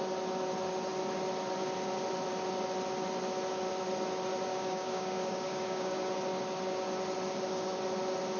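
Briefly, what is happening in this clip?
Steady hiss of a compressed-air paint spray gun spraying finish onto a guitar body, over a constant machine hum of several steady tones.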